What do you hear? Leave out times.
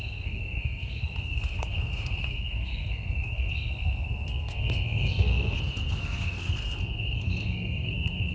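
A continuous high-pitched trilling chorus of insects, steady throughout, over a low background rumble with a few faint ticks.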